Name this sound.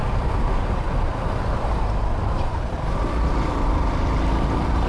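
motorcycle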